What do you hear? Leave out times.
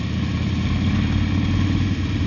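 Motorcycle engines on a slow group ride, heard from a helmet camera as a steady low rumble.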